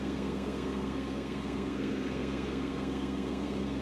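Kubota B2601 compact tractor's three-cylinder diesel engine running steadily, pulling a landscape rake set down at full weight through snow on gravel.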